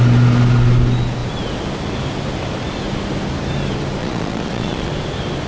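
Wind rumble and hiss on the microphone, with a steady low hum over it that cuts off abruptly about a second in. After that, an even wind hiss with a few faint, short high chirps.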